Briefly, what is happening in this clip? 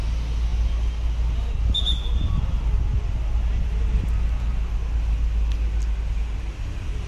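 A steady low rumble throughout.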